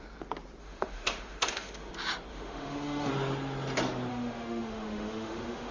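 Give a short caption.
Footsteps on a hard hallway floor.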